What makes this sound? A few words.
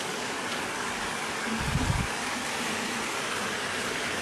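rain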